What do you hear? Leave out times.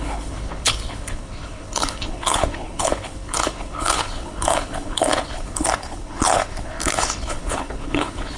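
A person chewing and biting a mouthful of dry rice noodles close to the microphone.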